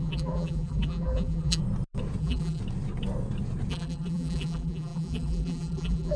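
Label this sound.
dog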